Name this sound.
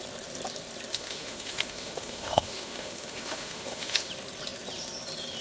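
chicken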